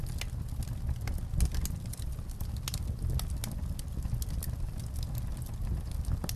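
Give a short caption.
Fire burning with a steady low rumble and frequent sharp crackles and pops, a few of them louder.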